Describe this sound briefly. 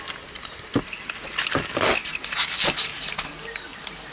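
A puppy rummaging in a cardboard box and biting into a papaya: irregular crinkling and rustling of plastic and cardboard, with scattered clicks and wet bites on the fruit.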